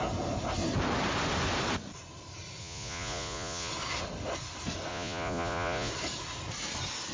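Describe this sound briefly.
Compressed-air blow gun hissing in blasts of varying strength.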